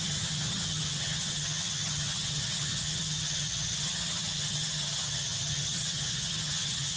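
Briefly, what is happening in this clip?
Steady insect chorus with a low hum underneath, with no distinct calls.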